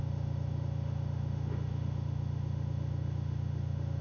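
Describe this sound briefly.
A loud, steady low hum that does not change in level or pitch.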